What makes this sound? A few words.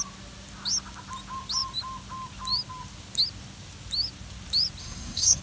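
baby bird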